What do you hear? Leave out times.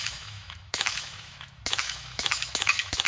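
Suppressed Ruger Mark IV 22/45 Tactical .22 LR pistol with a monocore suppressor firing about ten rounds of supersonic ammunition, each shot a sharp crack.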